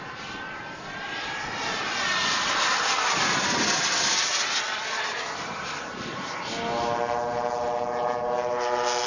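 Jet engine of a large radio-controlled de Havilland Vampire model flying past: a rushing jet noise that swells to its loudest about three seconds in, with a sweeping phasing sound as it passes. About six seconds in, a steady droning hum made of several tones joins it and lasts to the end.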